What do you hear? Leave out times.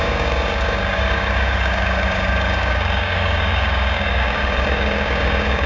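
URAL Classic sidecar motorcycle's air-cooled boxer twin engine running steadily under way, its pitch rising and falling a little with the throttle.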